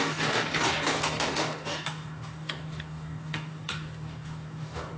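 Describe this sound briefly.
Cling film crinkling and rustling, with scattered clicks and knocks on a worktop, as raw lamb mince is pressed into burger patties.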